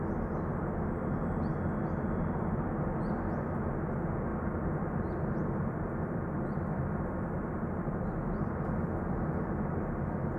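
Steady outdoor rushing background noise, with faint short bird chirps scattered through it about once a second.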